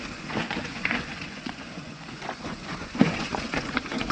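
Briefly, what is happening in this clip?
Mountain bike descending a rocky singletrack at speed: tyres crunching over loose stones, with many sharp rattles and knocks from the bike and a low rumble underneath.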